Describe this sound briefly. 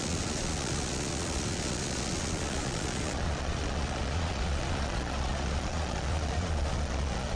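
The Rhine Falls, a very high volume of water pouring over rocks, heard as a steady rush of noise.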